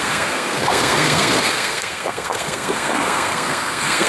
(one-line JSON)
{"title": "Waves at Playa Muchavista, Alicante, Hiszpania - (12) BI Waves, really close", "date": "2016-11-04 16:08:00", "description": "Binaural recording of waves, while sitting in the water.\nZoomH2, Soundman OKM", "latitude": "38.42", "longitude": "-0.39", "timezone": "Europe/Madrid"}